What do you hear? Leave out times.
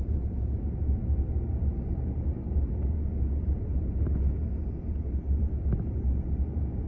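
Vehicle driving on a gravel road: a steady deep rumble of engine and tyres on gravel, with a few faint scattered clicks.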